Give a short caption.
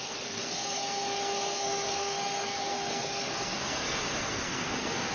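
High-speed carving spindle of a CNC wood lathe running with a steady high whine while its bit cuts a scroll pattern into a turned wooden post.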